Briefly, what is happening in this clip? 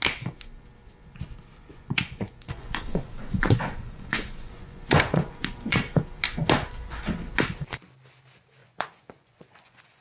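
A rapid series of sharp cracks and pops from the joints of the foot and ankle being manipulated during chiropractic adjustments, some in quick clusters, with hand-handling noise.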